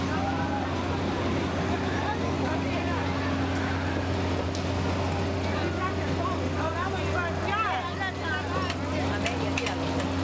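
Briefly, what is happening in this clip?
Fairground ambience: a steady low machine hum under a crowd of chattering voices.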